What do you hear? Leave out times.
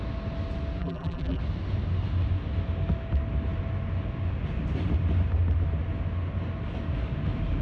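R160 subway train running express on elevated track: a steady rumble of wheels on rail with an on-and-off motor tone and scattered clicks.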